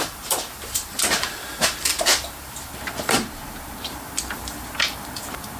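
Scattered small clicks and knocks of things being handled in a workshop, with one sharper knock a little past three seconds, over a low steady hum.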